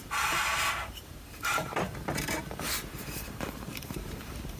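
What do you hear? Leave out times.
Glass wine bottles in a wooden rack being dusted with a cloth and handled: a run of quick ringing taps on the glass, cloth rubbing over the bottles, and a few sharp clinks of glass on glass as a bottle is shifted in the rack.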